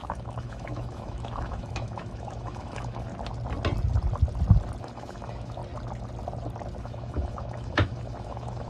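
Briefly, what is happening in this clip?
Cooking liquid in a pan bubbling steadily as it simmers. A few low thumps come and go.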